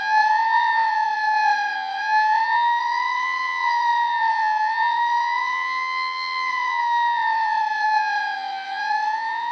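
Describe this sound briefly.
Fire truck siren wailing.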